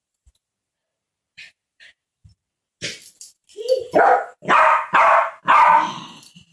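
Small Yorkshire terrier barking: a short sharp yap about two and a half seconds in, then four loud barks in quick succession, about half a second apart.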